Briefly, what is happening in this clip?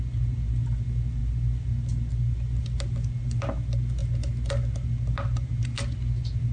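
Scattered light clicks and taps of a small screwdriver and tiny screws on an opened iPod Touch as its screws go back in, over a steady low hum.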